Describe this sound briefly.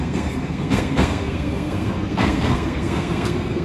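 Interior of an Oka 81-760/761 metro train pulling away and gathering speed.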